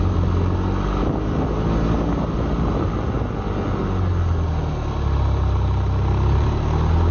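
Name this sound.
motorcycle engine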